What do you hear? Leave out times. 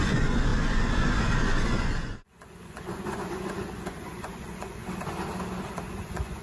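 Steam rotary snow plow R12 heard first inside its cab, a loud close rush of steam and machinery.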